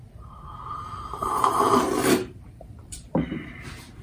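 A slurping sip of coffee from a small ceramic cup, an airy draw of about two seconds that grows louder before it stops. About a second later the cup is set down on the wooden table with a short knock.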